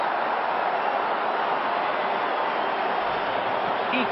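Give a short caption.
Steady noise of a football stadium crowd in a TV match broadcast.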